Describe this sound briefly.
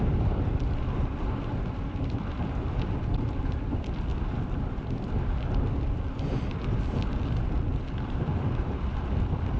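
Wind rushing over the microphone of a camera riding along on a bicycle, a steady low rumble.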